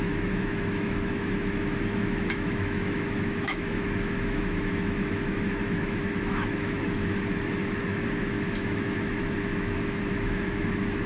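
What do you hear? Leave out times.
Steady mechanical hum of a fan motor, with one constant tone over an even noise and no change in level.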